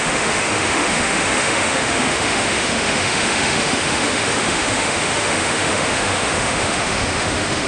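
Mountain stream rushing and cascading over boulders, a steady roar of white water, with a brief low bump near the end.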